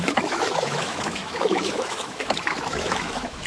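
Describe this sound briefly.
Steady water noise.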